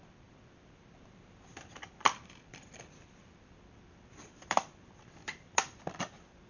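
Plastic DVD case being handled, opened and shut: a scattering of sharp clicks and taps at uneven intervals, the loudest about two and four and a half seconds in.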